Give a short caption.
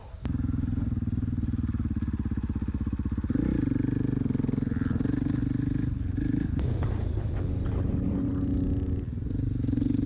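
Dirt bike engine being ridden on a motocross track, heard from on board.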